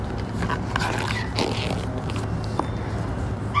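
Pages of a large picture book being turned by hand: a papery rustle and flap about a second in, over a steady low background hum.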